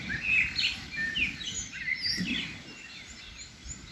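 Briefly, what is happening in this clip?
Several small songbirds chirping and singing in a dawn chorus.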